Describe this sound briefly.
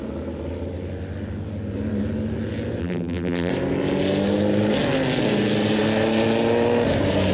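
Tubular VW off-road race buggies running hard, their air-cooled flat-four engines revving up and down again and again. The pitch climbs as they accelerate and falls as they back off.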